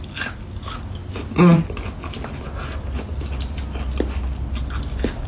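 Close-up crunchy chewing of a water chestnut. Several crisp crunches come in the first second or so, followed by softer, fainter chewing.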